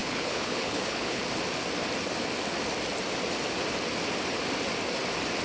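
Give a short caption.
Heavy rain pouring steadily onto wet concrete and puddles, a dense even hiss.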